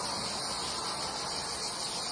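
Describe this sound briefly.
Steady hissing background noise with no distinct events.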